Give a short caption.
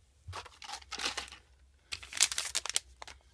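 Plastic blister packs and card-backed lure packages crinkling and clacking as they are handled and piled together, in a string of irregular short rustles.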